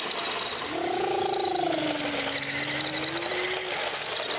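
Small electric motors of radio-controlled toy cars buzzing steadily as they drive. From about half a second in, a long drawn-out call with a slightly falling pitch lasts about three seconds.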